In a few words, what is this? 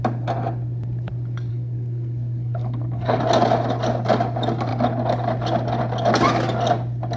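toy truck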